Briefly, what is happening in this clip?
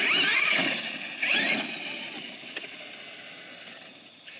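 Traxxas X-Maxx electric RC monster truck driving on dirt and gravel, its brushless motor and drivetrain whining up and down with the throttle. There are four loud bursts of spinning tyres and flung gravel.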